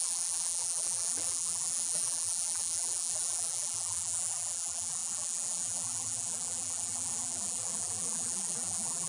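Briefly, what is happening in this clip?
Steady hissing rush of running water at a hydrographic dip tank.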